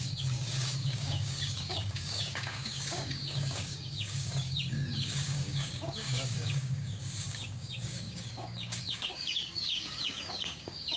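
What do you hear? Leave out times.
A grass broom sweeping a packed-dirt yard in repeated strokes.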